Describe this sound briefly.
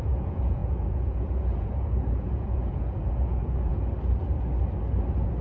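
Odakyu 60000-series MSE Romancecar running through a subway tunnel, heard inside the passenger cabin: a steady low rumble of wheels and running gear.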